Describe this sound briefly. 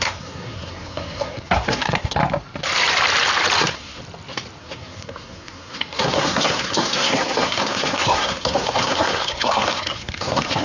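Water splashing and sloshing in a metal basin as lemongrass and galangal rhizomes are rinsed and rubbed by hand.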